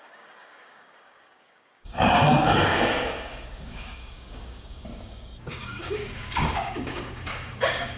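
Laughter breaking out suddenly about one and a half seconds in, loud at first and fading over the next few seconds, after a faint, nearly quiet start.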